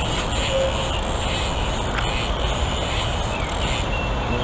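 Spinning reel with its drag (clutch) set too loose while a hooked fish is played, giving a high, fluttering buzz that stops suddenly about four seconds in; the slack drag lets the line slip, so the fish cannot be wound in.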